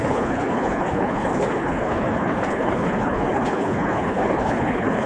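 Steady, even background rumble of a large station hall, with no distinct events.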